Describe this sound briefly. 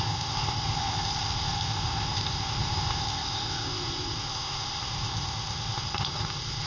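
ATV engine running steadily as the quad rides a trail, heard from the machine itself.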